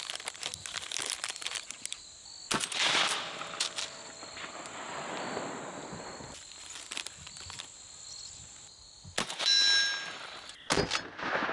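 Three single rifle shots from an AK-pattern rifle fitted with a muzzle device, about two and a half seconds in, about nine and a half seconds in and a second and a half later, each with a short echo. A brief metallic ringing follows the second shot.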